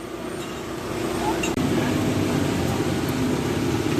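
An engine running with a steady hum that grows a little louder about a second in and then holds.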